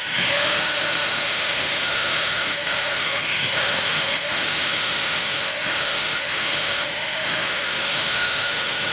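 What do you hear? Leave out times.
Electric angle grinder with an abrasive disc grinding rust off a steel 19 mm spanner: a steady motor whine over a grinding hiss. The pitch dips briefly several times as the disc is pressed into the metal.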